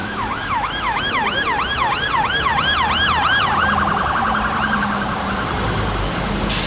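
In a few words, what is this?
siren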